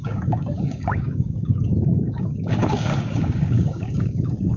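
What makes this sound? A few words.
water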